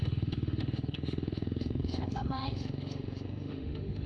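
Motorcycle engine running steadily, its firing pulses even throughout, with a child's voice heard briefly a little past halfway.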